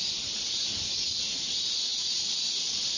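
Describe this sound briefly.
A chorus of cicadas shrilling in a continuous high-pitched drone.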